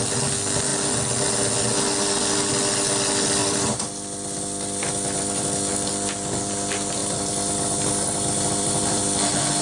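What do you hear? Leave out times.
Noise from a TPA3116D2 class-D amplifier board through its speakers: a loud hissing buzz with steady hum tones and scattered pops and crackles.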